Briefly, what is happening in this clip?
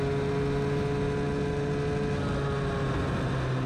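Bambino go-kart engine heard from onboard, running hard throughout.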